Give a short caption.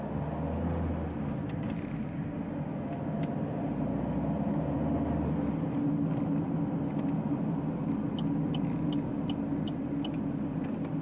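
Cabin noise of a 2011 Opel Insignia with the 2.0 CDTI four-cylinder turbodiesel on the move: steady engine and road rumble.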